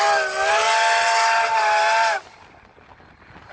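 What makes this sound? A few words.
steam whistle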